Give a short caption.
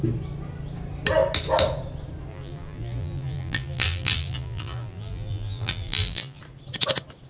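Steel parts of a hydrostatic transmission pump clinking and tapping as a rod and splined coupling are fitted into the pump's splined shafts: a string of sharp metallic clinks, mostly in pairs and short clusters, over a steady low hum.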